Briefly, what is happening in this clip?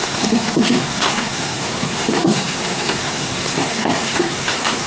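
A chinchilla gnawing on a chew ring held in its paws: faint, irregular little clicks and nibbles.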